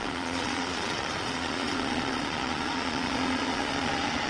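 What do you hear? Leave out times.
Wacker Neuson compact wheel loader's diesel engine running under hydraulic load, its pitch rising and falling several times as it lifts and carries a bucket of debris.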